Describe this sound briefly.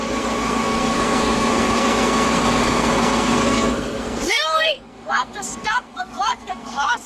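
Diesel locomotive engine running as the locomotive moves past, a steady multi-tone drone.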